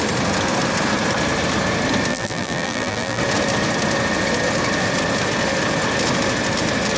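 Steady engine and road noise of a car rolling slowly over a dirt track, heard from inside the cabin, with a thin steady whine above it and a couple of small knocks.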